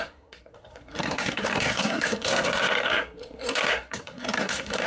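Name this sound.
marble run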